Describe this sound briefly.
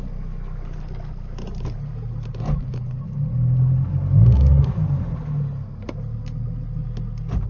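Boat outboard motor running at low throttle while the aluminum boat is eased in to a rocky shore.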